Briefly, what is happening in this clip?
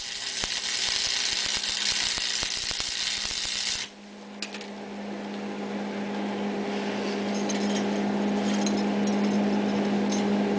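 Stick welder arc-welding the steel steering gear shaft: a few short strikes as the arc is started.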